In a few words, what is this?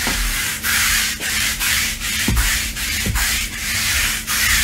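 roller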